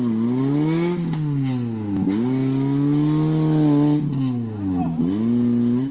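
Maruti Suzuki Gypsy 4x4's engine revving hard under load as it works to climb out of a muddy rut. The pitch rises and falls in several pulls, held highest for about a second midway and dropping away a few times near the end.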